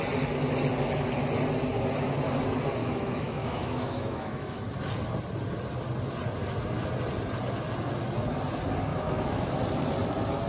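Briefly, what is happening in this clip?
A field of limited modified dirt-track race cars running their V8 engines at racing speed, a steady layered drone of many engines.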